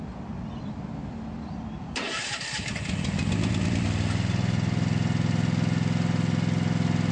Soundscapes > Urban
Field Recording of a small Honda Engine trying to start.
Engine, Engine-starting, Field-recording, Small-engine